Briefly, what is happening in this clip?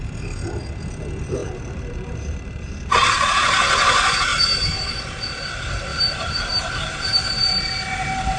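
Dekton M21-CN210Plus brushless cordless miter saw with a carbide-tipped steel-cutting blade: the blade spins with a whine.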